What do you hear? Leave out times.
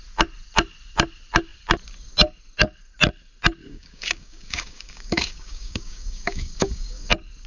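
A metal blade chopping into a wooden log to hollow it out into a trough.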